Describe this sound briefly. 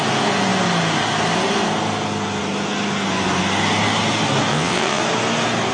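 Mahindra Bolero 4x4's diesel engine labouring up a muddy slope.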